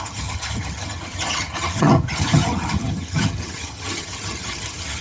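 Plastic wrapping rustling as a glass blender jar is handled in its tight cardboard packing. One sharp knock comes about one and a half seconds in, with two softer knocks shortly after.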